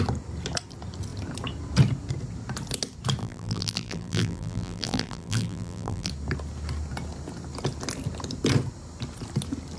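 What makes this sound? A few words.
slime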